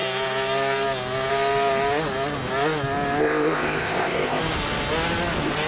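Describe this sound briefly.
Motocross bike engine heard from on board, pulling hard.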